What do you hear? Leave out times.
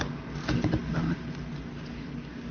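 Thin plastic carrier bags rustling and crinkling as groceries are rummaged through and moved about.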